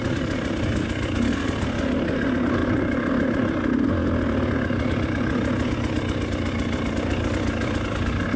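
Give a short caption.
Dirt bike engine running at low revs on a steep downhill trail.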